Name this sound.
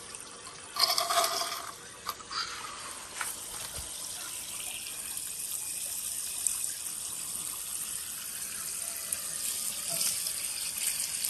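water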